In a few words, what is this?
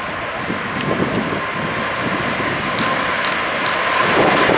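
jet airliner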